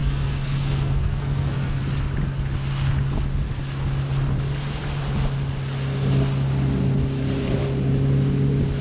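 A lobster boat's engine running steadily at cruising speed, with water rushing past the hull and wind buffeting the microphone.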